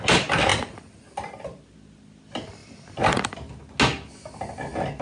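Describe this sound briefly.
Handling noise from a replica lightsaber hilt being worked by hand: scattered clicks and knocks.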